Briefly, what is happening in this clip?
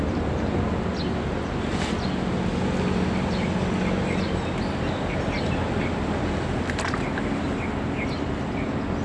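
Steady outdoor background noise, with small birds chirping here and there and a faint low hum that comes and goes.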